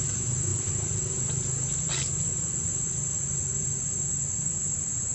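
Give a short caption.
Steady high-pitched drone of an insect chorus.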